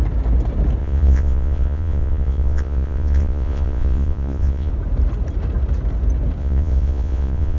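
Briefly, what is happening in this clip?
Jeep Cherokee XJ driving slowly over a rough dirt track: a steady low engine and driveline rumble, with frequent small rattles and knocks as the vehicle bumps along.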